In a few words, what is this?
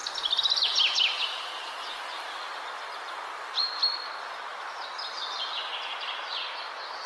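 birds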